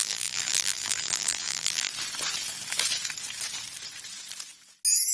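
Railway track repair machine working along the ballast: a steady crackling, rattling hiss of stones and grit with many small clicks and little engine note. It fades and cuts out just before the end, where a short, bright, high-pitched burst of sound follows.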